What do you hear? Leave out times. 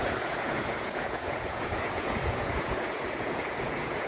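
Shallow river running steadily over limestone ledges and small rapids, an even rush of water, with wind rumbling on the microphone.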